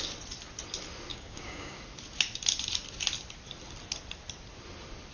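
Scattered light metallic clicks and scrapes of calipers being handled and closed on a steel fishing dart to measure its shaft and head diameters.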